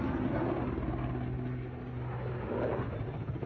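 Low steady drone from the engines and propellers of a twin-turboprop airliner, an ATR 72, as it falls, heard under wind noise; the drone fades about two seconds in.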